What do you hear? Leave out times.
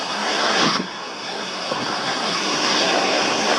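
Jet engines of an easyJet Airbus A320 on the runway, a broad rushing roar growing steadily louder as the airliner rolls along.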